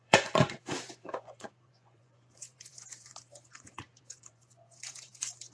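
An Upper Deck hockey card pack's wrapper being torn open, with a few loud crackles about half a second in. After that come softer, quick rustling ticks as the stack of cards is handled and slid through.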